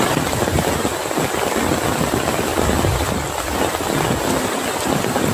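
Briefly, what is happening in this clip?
Heavy rain pouring steadily onto a pond and grass: a dense, even hiss.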